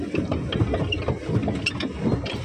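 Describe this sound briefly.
Pedal boat's crank and paddle-drive gearing clicking and rattling steadily as it is pedalled, with many small irregular clicks over a continuous low clatter.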